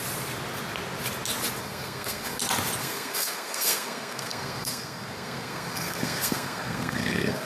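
A few light metallic clicks and scrapes of a hand pick working against the metal block of a small rotary table as it tries to hook out the worm's end-play bushing; the sharpest click comes about four and a half seconds in.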